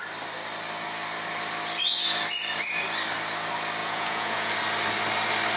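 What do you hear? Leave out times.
A workshop machine running with a steady whir and hum.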